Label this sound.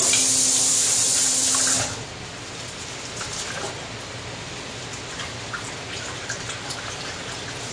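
instrument brushing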